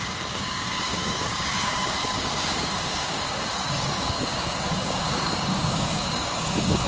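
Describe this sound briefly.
Airbus A320 jet engines running at taxi power as the airliner rolls past: a steady whine of several high tones over a rushing sound.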